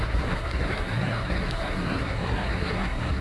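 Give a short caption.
Wind blasting across a jockey's helmet camera as a racehorse gallops flat out on a dirt track, with a constant patter of sharp clicks from flying dirt and the gallop.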